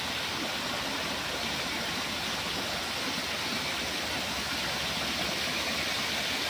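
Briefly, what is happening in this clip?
Small garden waterfall cascading over rocks into a pond: a steady rush of falling and splashing water.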